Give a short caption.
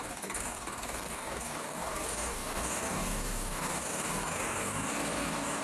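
Swaraj 855 FE 4WD tractor's three-cylinder diesel engine being revved up from idle.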